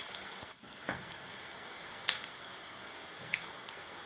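A konda kavum deep-frying in hot oil in a pan: a faint steady sizzle with a few sharp pops and crackles, about a second apart.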